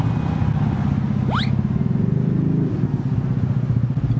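Motorcycle and car engines running in street traffic, a steady low engine drone. A quick whistle-like sweep rises steeply in pitch about one and a half seconds in.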